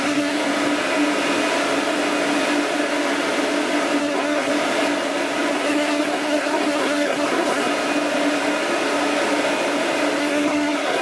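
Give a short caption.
Pet grooming blower dryer running steadily, blowing air through its hose nozzle onto a dog's wet coat: a constant motor hum over an even rush of air.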